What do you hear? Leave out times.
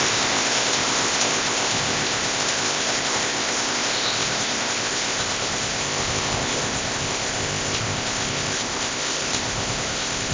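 Steady rain shower falling on tree leaves: an even hiss of rain with scattered drop taps, a few of them louder and sharper.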